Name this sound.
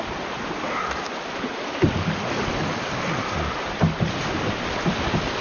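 whitewater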